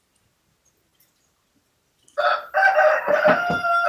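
A rooster crowing once, a long call that starts about two seconds in, with a few low knocks under it.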